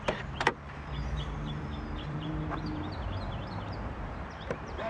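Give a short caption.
Two sharp clicks from a car's rear-seat release levers being pulled in the trunk.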